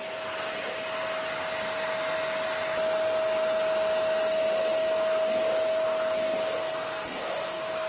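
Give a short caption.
Ferrex 30L 1200 W wet and dry vacuum cleaner running while its floor nozzle is pushed over carpet: a steady rush of suction air with a strong steady motor whine, rising and falling a little in loudness as the tool moves.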